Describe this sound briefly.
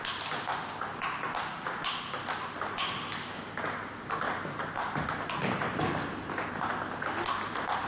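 Table tennis ball being hit back and forth in a steady practice rally: a quick, even run of sharp clicks as the ball strikes the bats and bounces on the table.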